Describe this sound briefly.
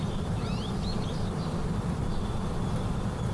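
A bird singing.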